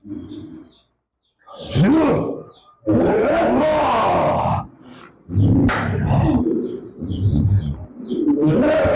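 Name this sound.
human scream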